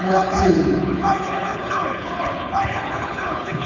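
Voices of spectators and coaches calling out, echoing in a gymnasium, with a few dull thumps.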